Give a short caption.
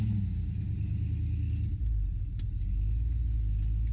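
Land Rover Discovery engine working under load as it climbs a steep muddy track, a steady low rumble.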